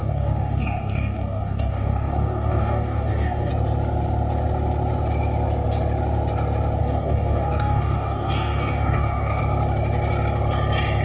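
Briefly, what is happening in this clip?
Tractor's diesel engine running steadily under load while pulling a potato planter through the soil.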